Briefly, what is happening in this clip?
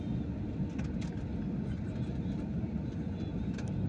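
Steady cabin noise of an Airbus A320-family airliner on descent: the low rumble of the engines and rushing air heard from inside the cabin by the window, with a few faint clicks.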